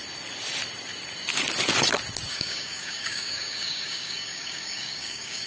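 Night outdoor ambience with a faint steady insect hiss; about one and a half seconds in, a quick run of rustling clicks ends in two sharp cracks near the middle.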